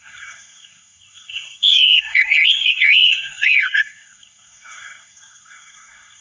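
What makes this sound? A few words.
magpie-robin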